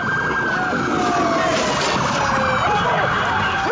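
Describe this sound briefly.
Police sirens wailing, the pitch sweeping slowly down and back up, over street crowd noise.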